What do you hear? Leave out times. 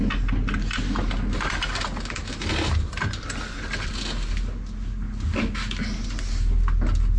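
Irregular clinking, clicking and knocking of small metal parts and hand tools while a long bolt and nut are fitted through a brush cutter's plastic starter housing, over a low steady hum.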